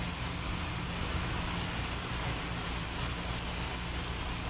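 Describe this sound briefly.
Steady low hum under a constant high hiss, unchanging throughout, like machinery running in the background.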